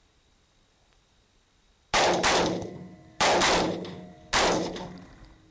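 Two rifles, a 300 Blackout and a 6.8 SPC, each firing three times: six loud rifle shots in three quick pairs about a second apart, every pair followed by a ringing echo that dies away.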